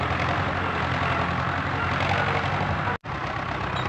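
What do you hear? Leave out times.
Steady diesel-tractor engine sound, running without let-up, played for a toy tractor pulling a loaded trolley.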